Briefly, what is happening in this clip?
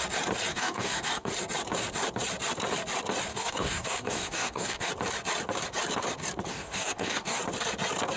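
Handsaw (rip saw) cutting softwood fence-picket boards, a rapid, steady back-and-forth rasp of the teeth through the wood.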